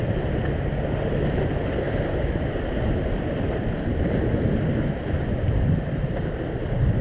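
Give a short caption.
Wind buffeting the microphone in a steady low rumble, over waves washing among the concrete tetrapods of a seawall.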